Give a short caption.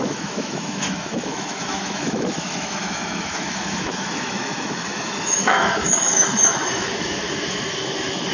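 Kobelco SK200 hydraulic excavator running steadily under load: its diesel engine and hydraulics work as it lifts and swings a steel frame.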